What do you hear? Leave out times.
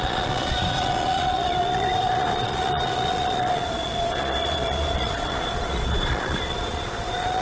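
Remote-control BAE Hawk model jet flying at a distance: a faint, steady whine that drifts slightly in pitch.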